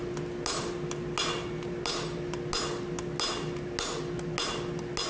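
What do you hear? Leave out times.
Soft-face hammer striking a hardened round-nosed bob punch held on the hot steel of a forged oak leaf, fullering the leaf's lobes.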